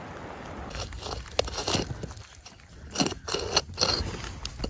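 A faint steady hiss, then from about a second in a claw hammer digging into crumbly dark rock, with irregular crunches and scrapes as the rock breaks away.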